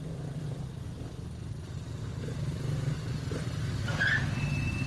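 Quad bike (ATV) engines idling: a steady low hum. A brief higher sound and a short high tone come near the end.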